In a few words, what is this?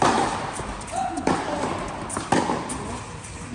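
tennis ball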